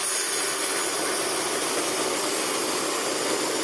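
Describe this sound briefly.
Table saw blade running with a steady whine and biting into old railway-sleeper wood: a series of short cuts.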